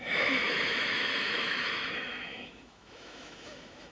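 A woman breathing close to the microphone: one long, loud breath of about two and a half seconds, then a fainter breath near the end.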